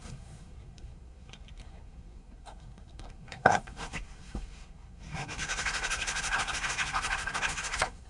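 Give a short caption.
Light taps, rubs and rustles of hands working masking tape onto a small wooden dovetail box.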